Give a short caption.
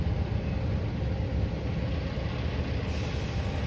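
Scania V8 truck engine running at low road speed, a steady low drone heard from the cab.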